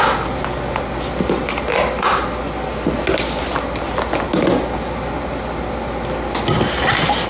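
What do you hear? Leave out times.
Scattered clinks, taps and knocks of dishes, containers and utensils handled on a kitchen counter while school lunches are packed.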